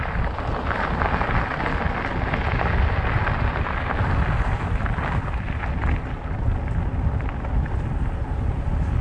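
Mountain bike tyres rolling over a gravel and grass track with a steady crackle, and wind buffeting the helmet camera's microphone as a low rumble.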